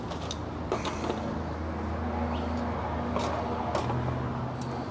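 Metal tongs clicking against a charcoal grill's steel cooking grate a few times as smoked bologna chubs are lifted off, the sharpest click about a second in, over a steady low hum.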